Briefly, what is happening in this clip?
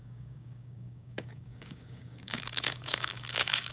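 Foil wrapper of a Donruss Optic basketball card pack being torn open and crinkled by hand: a few light clicks.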